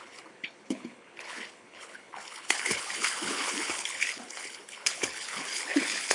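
Water splashing as a swimmer moves through it, quiet at first and then louder and busier, with a run of sharp splashes from about two and a half seconds in.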